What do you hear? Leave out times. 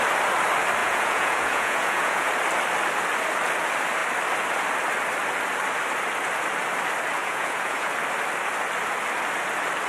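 A large audience applauding steadily.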